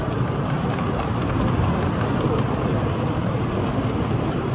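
Steady background hubbub of a busy exhibition hall: many distant voices blended into an even murmur, with no single voice standing out.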